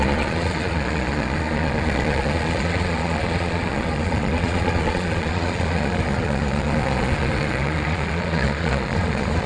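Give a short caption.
Praga V3S trial truck's engine working hard as it crawls through mud and water, its pitch rising and falling with the throttle.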